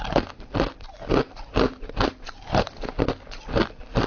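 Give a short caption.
Hard ice cubes crunched and chewed between the teeth, close to a clip-on microphone: a continuous run of rapid, sharp crunches.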